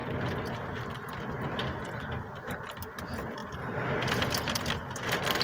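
Rain and gusting wind heard from behind a window: a steady, even hiss with scattered light ticks that grow denser about four seconds in.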